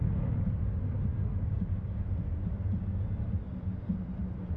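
F-22 Raptor's twin F119 turbofans in afterburner during a steep climb-out after takeoff: a loud, deep jet rumble that slowly fades as the jet climbs away.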